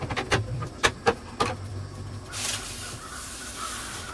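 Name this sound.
simmering liquid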